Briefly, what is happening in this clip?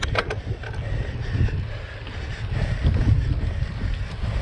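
Wind buffeting the microphone of a camera on a mountain bike rolling over a dirt track, with a steady rumble of tyres and rattling bike.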